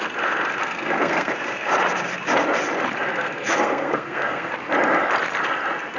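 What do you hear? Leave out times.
Mountain bike rolling along a dirt forest trail: a steady rough crunch of tyres on the sandy ground, with scattered small knocks and rattles from the bike over bumps.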